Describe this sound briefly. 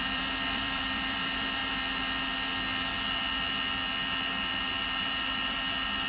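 A Worx Sonicrafter oscillating multitool running under a vibration measurement, a steady high buzz whose pitch and loudness change several times.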